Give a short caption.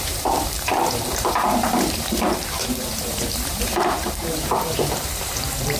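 Battered fruit fritters deep-frying in hot oil in a wok, a steady bubbling sizzle.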